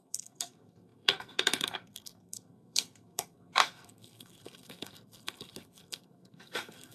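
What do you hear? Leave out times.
Metal fork clinking and scraping against a glass mixing bowl as spinach, ricotta and grated cheese are stirred together, in a scattering of sharp clicks.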